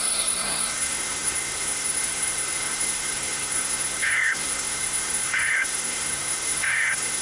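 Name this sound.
EAS tones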